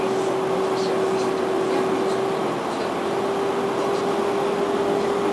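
Steady running noise inside a Konstal 105Na tram, with a constant humming tone throughout that shifts slightly about halfway through.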